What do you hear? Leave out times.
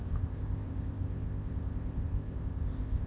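Steady low rumble of room background noise.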